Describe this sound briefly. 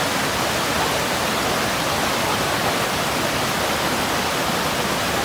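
Mountain stream and waterfall rushing over granite boulders in a steady roar of water.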